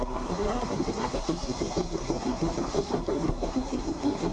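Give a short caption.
Close-up running noise of a 2-8-2 saddle tank steam locomotive pulling a heavy train: the steady rumble and clatter of its driving wheels and side rods on the rails.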